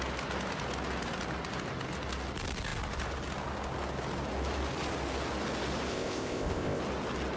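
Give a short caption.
A loud, continuous roaring rumble with scattered sharp cracks and pops: the fire and explosion at the Beirut port warehouse, heard close on a handheld phone.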